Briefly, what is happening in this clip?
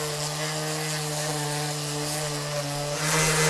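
Handheld electric palm sander running steadily on a hand-hewn wooden beam, a constant motor hum.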